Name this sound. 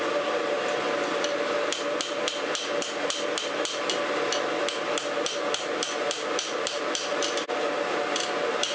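hammer on anvil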